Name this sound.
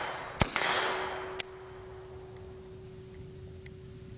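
gunshot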